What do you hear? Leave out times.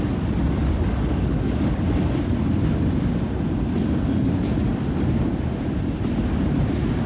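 Enclosed autorack freight cars rolling past at a steady speed: a continuous rumble of steel wheels on rail, with repeated clicking as the wheels pass over rail joints.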